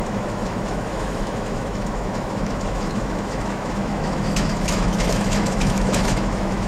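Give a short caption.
Toyota 4Runner SUV driving on a paved road: a steady engine and tyre drone.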